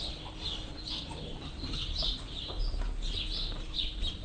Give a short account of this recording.
On a farm yard in a cow shed. The sound of the animals moving in their boxes and the swallows inside the shed. At the end a whisteling boy crossing the yard. Knaphoscheid, Bauernhof, Kuhherde, Auf einem Bauernhof in einer Kuhscheune. Das Geräusch von den Tieren, die sich in ihren Stallboxen bewegen, und die Schwalben in der Scheune. Am Schluss ein Junge, der pfeifend den Hof überquert. Knaphoscheid, cour de ferme, étable à vaches, Dans l’étable à vaches d’une cour de ferme. Le bruit des animaux qui bougent dans leurs box et les hirondelles dans l’étable. A la fin, un garçon qui traverse la cour en sifflant. Project - Klangraum Our - topographic field recordings, sound objects and social ambiences